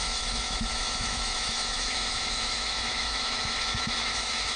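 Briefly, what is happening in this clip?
Compressed air hissing steadily from an air-hose blow gun as it blows dirt and old insulation out of the runners of an aluminum upper intake manifold, with a few light knocks.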